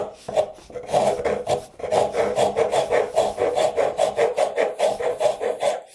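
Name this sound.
rasp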